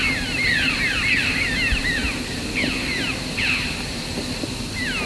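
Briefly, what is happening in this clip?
Small birds calling faintly.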